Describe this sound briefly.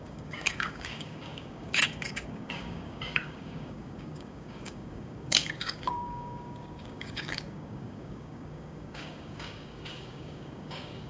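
Two eggs cracked against a glass bowl and pulled open.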